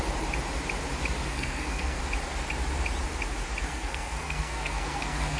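Regular ticking, about three ticks a second, over a steady low hum.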